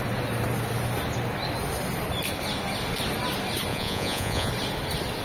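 City street ambience: a steady low hum of traffic, with a quick run of bird chirps in the middle and a single soft thump near the end.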